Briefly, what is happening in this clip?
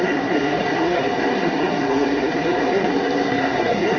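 Daiwa DM-3H 5-shaku engine lathe running at steady speed, turning a metal bar in a test cut: an even mechanical whir from the headstock with several held tones.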